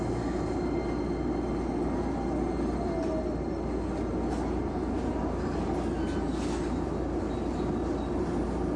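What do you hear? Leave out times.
Shizuoka Railway A3000 series electric train heard from inside its cab: a steady low hum and rumble.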